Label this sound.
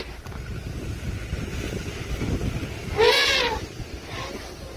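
wind noise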